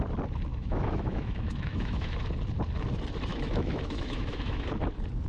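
Loud wind buffeting the microphone of a mountain bike's action camera while riding, with irregular knocks and rattles from the bike on rough ground.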